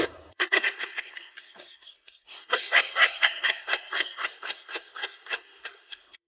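A short loud burst of noise at the very start, then a person laughing in rapid short snickers, in two runs with a brief pause between them.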